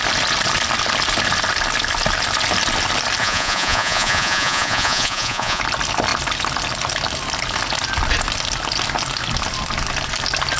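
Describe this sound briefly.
Flour-and-cornstarch-battered chicken wings frying in hot oil in a frying pan.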